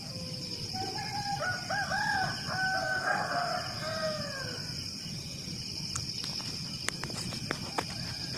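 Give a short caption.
Rooster crowing before daybreak.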